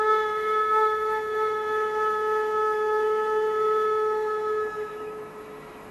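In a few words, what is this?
flute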